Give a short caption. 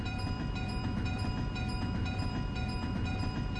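A passenger train passing at a railroad crossing, a steady low rumble.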